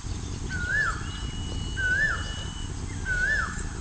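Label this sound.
animal call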